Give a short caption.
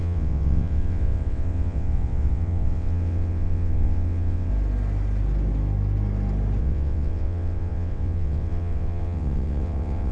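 Four-cylinder diesel engine of a 1995 Hamm DV8.42 tandem roller running steadily, with a low, even hum.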